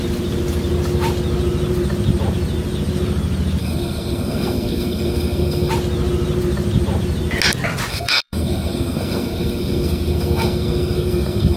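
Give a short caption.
A brief hiss as the hot machete tang burns into the wooden handle, over a faint steady hum.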